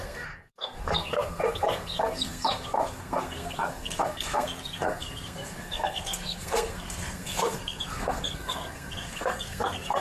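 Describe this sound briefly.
Mother hen clucking among her newly hatched chicks, with the chicks' high peeps above her.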